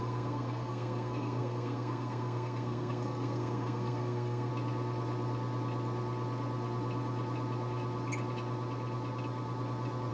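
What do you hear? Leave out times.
Metal lathe running steadily while a twist drill in the tailstock chuck bores out the centre of the spinning workpiece. It makes a constant low hum with a steady higher whine, and gives a couple of faint sharp ticks.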